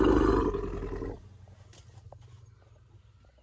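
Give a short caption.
An elephant roaring.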